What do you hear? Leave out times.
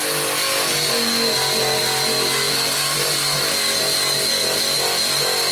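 Eastwood Contour SCT, a corded electric surface conditioning tool fitted with an abrasive wheel, running steadily as it strips paint off a car's steel trunk lid: a constant motor whine with a high hiss.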